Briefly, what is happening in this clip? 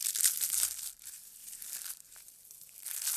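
Dry soap curls being crushed and broken apart: dense, irregular crisp crackling and crunching.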